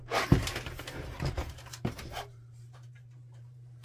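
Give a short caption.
Plastic printer body knocking and clunking as it is handled and set back down on a table.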